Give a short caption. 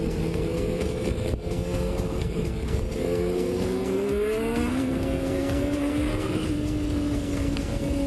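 Sport motorcycle engine under way, over heavy wind rumble on the microphone.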